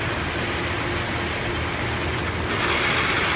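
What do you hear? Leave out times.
Automatic long-arm FIBC loop-attaching industrial sewing machine running, a steady mechanical din of stitching.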